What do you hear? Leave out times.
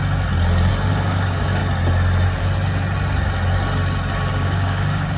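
Heavy diesel engine of earthmoving equipment running steadily at a low, even pitch.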